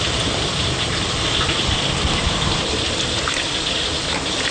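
Steady hiss and bubbling of a large pan of curry simmering on a kitchen stove, with a few light metal clicks.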